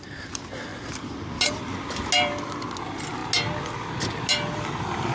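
Four sharp metallic clinks, each with a short ring, about a second apart in walking rhythm: the tip of a walking staff striking the ground with each stride.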